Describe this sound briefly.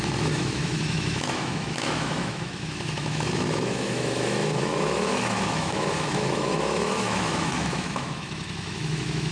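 Yamaha XSR700's 689 cc parallel-twin engine running through an aftermarket slip-on exhaust, idling steadily and revved up briefly a few times. A few short sharp cracks stand out here and there.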